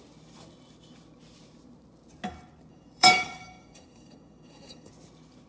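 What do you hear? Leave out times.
Metal cookware clanking on a gas stove's grate.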